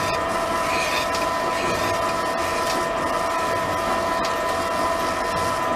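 Pillar drill running with a steady whine while its fly cutter bores out a wooden neck bearing, with scattered ticks as the cutter bites into the wood. It is a first trial cut to open the bore toward 62 mm for a phosphor-bronze bush.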